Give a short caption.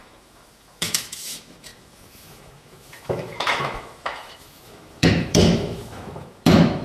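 Claw hammer striking wooden shims and a door jamb: a few single knocks.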